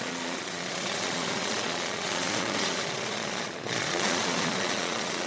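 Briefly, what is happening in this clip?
Demolition derby trucks' engines running loud through open upright exhaust stacks, their pitch rising and falling as they are revved, with a few brief dips in the sound.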